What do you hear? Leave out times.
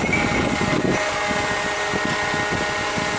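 Heavy machinery running with a steady engine-like hum and irregular clattering.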